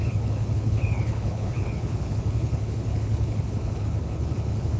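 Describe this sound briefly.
Steady low engine rumble running without change.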